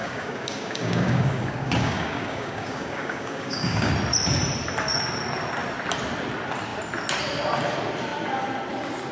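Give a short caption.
Table tennis balls clicking off bats and tables at several tables at once, an irregular stream of sharp clicks, with frequent short high-pitched squeaks and a background of voices.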